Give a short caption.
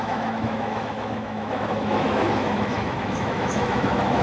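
JR 209 series 1000-subseries electric train running at speed, heard from inside a motor car.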